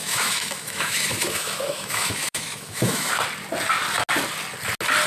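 Yeast donut dough being kneaded by a plastic-gloved hand in a plastic bowl: soft, irregular squishing and slapping of the dough against the bowl.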